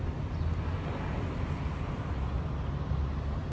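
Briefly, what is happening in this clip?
Steady low rumble and hiss of outdoor city street noise.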